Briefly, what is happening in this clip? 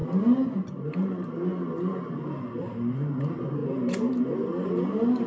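Someone eating chicken with their fingers: wet mouth clicks and finger-licking smacks.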